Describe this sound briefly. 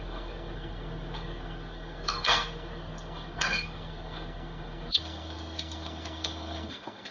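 Glassware being handled on a stainless steel tray: a few scattered clinks and knocks of glass bottles, a glass bowl and a spoon.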